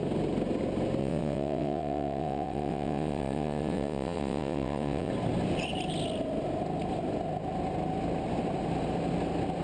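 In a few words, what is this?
go-kart engine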